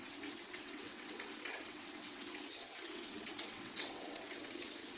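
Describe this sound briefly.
Hot oil sizzling in a shallow pan as besan-coated bottle gourd slices are laid in one by one.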